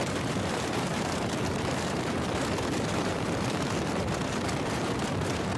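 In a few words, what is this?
motorcycle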